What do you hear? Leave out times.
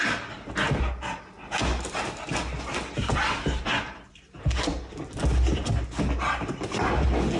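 An excited dog panting and moving about close by, with irregular short scuffling noises.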